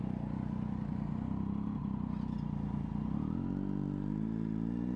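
Triumph 675 inline three-cylinder engine with an aftermarket exhaust, running at low revs and then accelerating, its pitch rising from about three seconds in before dropping off sharply near the end.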